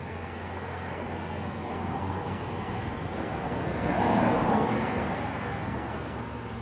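A motor vehicle passing by: its noise swells to a peak about four seconds in and then fades, over a steady low hum. A brief click comes at the very start.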